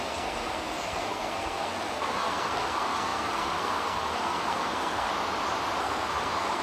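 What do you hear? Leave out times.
The River Orchy's flowing water gives a steady rushing noise.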